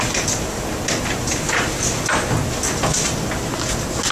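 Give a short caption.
Scattered small clicks and paper rustling in a quiet small room as people write with pens and handle paper.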